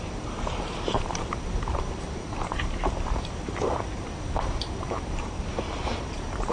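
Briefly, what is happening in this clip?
Footsteps of a hiker walking on a forest dirt trail, crunching leaf litter and twigs underfoot in an irregular run of crackles.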